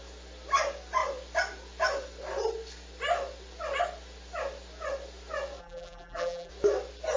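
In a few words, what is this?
dog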